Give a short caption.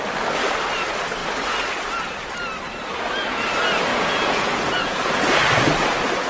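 Ocean surf.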